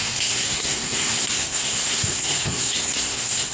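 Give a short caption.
Light irregular clicks and rattles of a child's small bicycle rolling over concrete, fading as it moves away.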